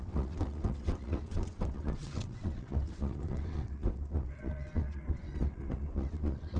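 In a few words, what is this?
fanning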